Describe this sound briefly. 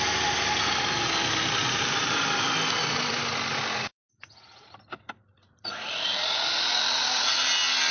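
Power saw running and cutting thin wooden strips for moulding, with a steady motor whine under the cutting noise.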